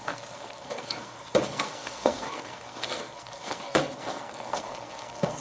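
Metal spade scraping hot charcoal and ash across aluminium foil at the base of a metal trash can. It comes as about five separate scrapes and knocks, faint, with a light crackle between them.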